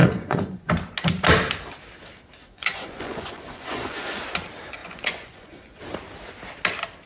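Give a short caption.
Irregular light metal clinks and knocks as motorcycle steering-head parts are handled and the top triple clamp is fitted over the steering stem.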